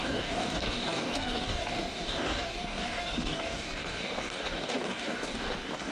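Mountain bike riding over a rough trail: tyres crunching, with a busy run of irregular clicks and rattles. A steady whine sits under it and stops about four seconds in.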